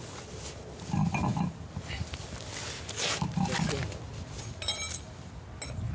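A man grunting with effort twice, about half a second in and again about three seconds in, straining at the tyre-change work. A light metallic clink about four and a half seconds in.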